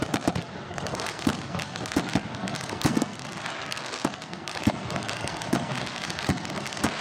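Aerial fireworks shells bursting, a steady run of bangs, pops and crackles, several a second, overlapping one another.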